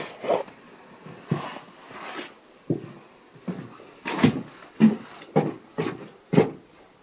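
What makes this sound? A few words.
knocks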